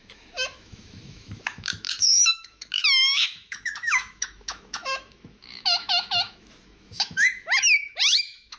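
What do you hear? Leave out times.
Indian ringneck parakeet squeaking and chattering: a busy run of sharp, whistled calls whose pitch rises and falls.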